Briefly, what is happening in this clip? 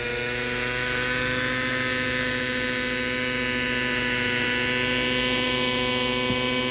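Kyosho Concept 30 SR-X RC helicopter's two-stroke glow engine and rotor running steadily as it hovers low and descends to land.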